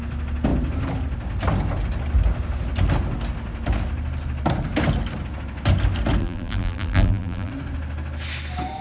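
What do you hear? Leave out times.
Diesel engine of a McNeilus front-loader garbage truck running steadily.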